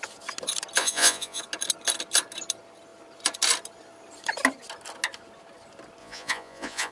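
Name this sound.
hand tools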